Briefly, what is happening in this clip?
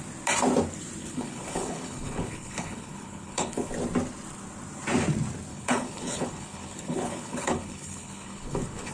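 Metal spoon scraping and knocking against the inside of an aluminium pressure cooker as chicken pieces are stirred through a thick masala, about a dozen strokes at irregular intervals. A faint steady sizzle of the masala frying runs underneath.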